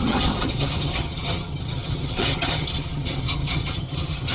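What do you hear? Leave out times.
Scattered metallic clicks, taps and scraping from handling a rusty steel-body Dobro resonator guitar and working a screwdriver on its hardware as the guitar is taken apart.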